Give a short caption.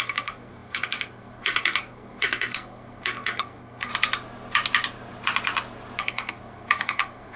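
Klippe T mechanical keyboard with lubed Tecsee Purple Panda tactile switches, a brass plate and PBT keycaps, typed on quickly and continuously for about half the time.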